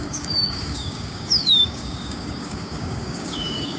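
Birds calling, about four short high whistles that slide downward in pitch, over a faint steady high tone.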